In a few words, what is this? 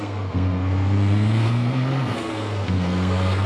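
truck engine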